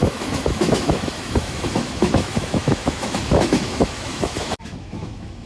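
Converted KiHa 48 diesel railcar running at speed, heard from inside the carriage, its wheels clattering over the rails in quick, uneven knocks. About four and a half seconds in, the sound cuts off abruptly to a quieter, steady rumble inside the car.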